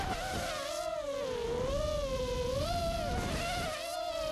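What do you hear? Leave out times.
Onboard sound of a racing quadcopter's brushless motors (Cobra 2206 2100kv) spinning 5-inch Gemfan props.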